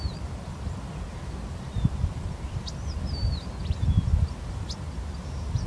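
Small birds calling with short warbling whistles and a few sharp chips, three or four times. Underneath runs a steady low rumble that swells now and then.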